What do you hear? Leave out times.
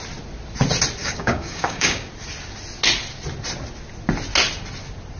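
About seven sharp snaps at irregular intervals from a martial artist's strikes and steps while performing a form, with faint rustling in between.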